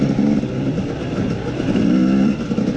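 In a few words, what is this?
dirt bike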